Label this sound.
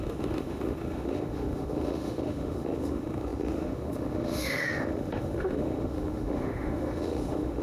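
kitten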